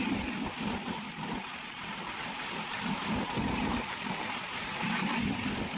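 A moving train, heard as loud, steady noise from the wheels and the rushing air, with low pulses through it, while another train's coaches pass close alongside.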